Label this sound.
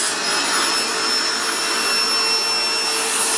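hand sanding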